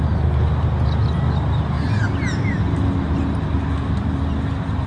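A led horse walking on grass, its hoofbeats faint under a steady low rumble, with a few short bird chirps about two seconds in.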